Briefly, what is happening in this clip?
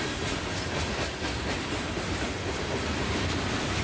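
Freight cars of a long manifest train (boxcars, covered hoppers and tank cars) rolling past close by: steel wheels running on the rail with a steady noise and a rapid clicking as wheels cross rail joints.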